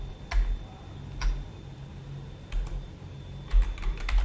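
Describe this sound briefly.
Computer keyboard typing.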